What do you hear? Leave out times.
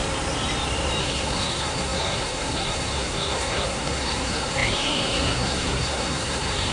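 Outdoor ambience of birds chirping.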